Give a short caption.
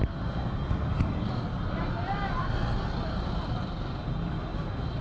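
Busy street ambience.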